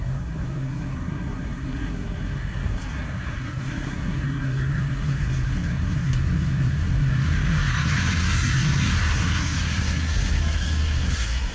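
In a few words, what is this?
vehicle engine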